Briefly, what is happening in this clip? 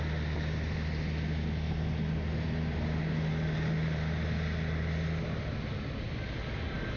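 A vehicle engine runs steadily as a low drone, with road and wind noise over it.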